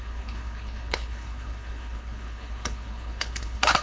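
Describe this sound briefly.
Small plastic clicks and taps from a measuring spoon and mustard squeeze bottle over a steady low hum.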